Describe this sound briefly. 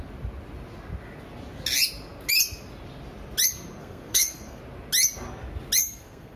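Lovebirds calling with high-pitched chirps.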